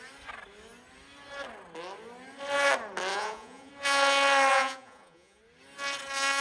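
Snowmobile engine revving hard in repeated surges while riding through deep powder, its pitch climbing and falling several times. The loudest surge is a sustained full-throttle pull about three and a half to four and a half seconds in, and the sound drops away near the end.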